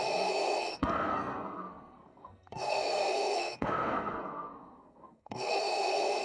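Darth Vader's mechanical respirator breathing, three slow cycles about three seconds apart. Each is a sharp-edged hiss lasting about a second, followed by a longer breath that fades away.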